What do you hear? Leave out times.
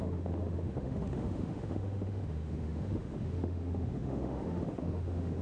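Wind buffeting the microphone in uneven gusts, a heavy low rumble, over the wash of sea water.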